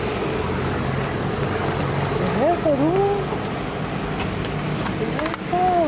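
Street ambience with a steady traffic hum, and a voice giving two short wavering, wordless vocal sounds, about two and a half seconds in and again near the end.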